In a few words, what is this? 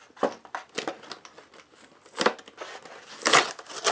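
blister pack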